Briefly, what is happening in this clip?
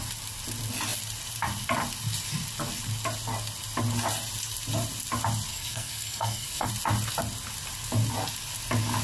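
Wooden spoon stirring diced onion in a non-stick frying pan, with repeated short knocks and scrapes of the spoon against the pan.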